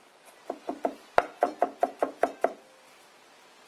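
Chef's knife chopping garlic on an end-grain wooden cutting board: a quick run of about a dozen knocks, roughly five a second, which stops about three seconds in.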